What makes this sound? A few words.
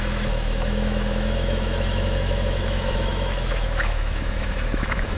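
pickup truck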